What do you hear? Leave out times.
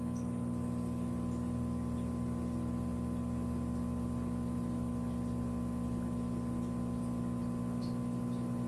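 Steady low electrical hum made of several even tones, unchanged throughout.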